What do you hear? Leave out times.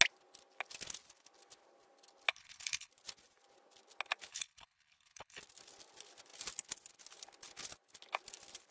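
Cardstock being handled by hand.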